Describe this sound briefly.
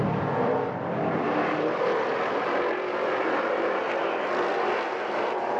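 Pro Truck race trucks' engines running hard at racing speed, loud.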